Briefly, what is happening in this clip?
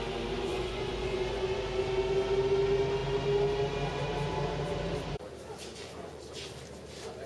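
Métro train running, its traction motors giving a steady whine with overtones that rises slowly in pitch as the train gathers speed, over a low rumble, with passengers talking.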